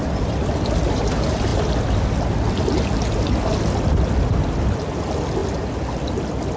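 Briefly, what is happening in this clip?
A ship's wake washing against a concrete riverbank: steady sloshing and trickling water with scattered small splashes.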